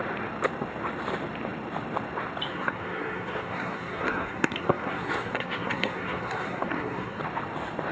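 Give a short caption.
Footsteps and grass and brush rustling against legs and the camera while walking a narrow overgrown trail, with irregular light crunches and brushing sounds.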